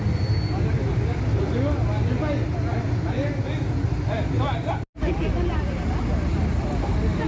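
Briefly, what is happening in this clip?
Busy road traffic.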